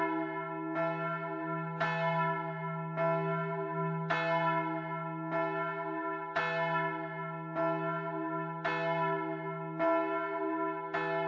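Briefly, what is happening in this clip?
Bronze church bells cast by the Otto foundry in 1951, swung by an electric ringing system and heard from close up in the belfry.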